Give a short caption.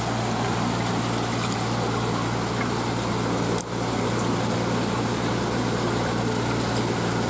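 Steady running of a fish holding tank's water pump and flowing water: a constant low hum under an even wash of water noise.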